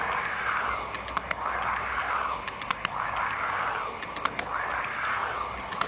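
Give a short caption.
G-scale model freight train rolling past close by.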